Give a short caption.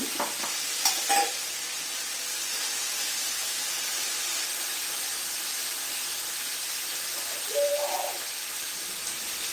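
Chopped vegetables sizzling in oil in a steel wok, stirred with a spatula that scrapes and clinks against the pan now and then.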